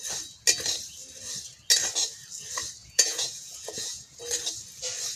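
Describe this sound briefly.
Flat steel spatula scraping and stirring whole spices dry-roasting in a metal kadhai, in quick rasping strokes.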